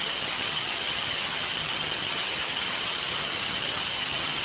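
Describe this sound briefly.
Steady, loud rush of wind and road noise from a motorcycle riding at speed, with a constant high whine over the top that keeps the same pitch throughout.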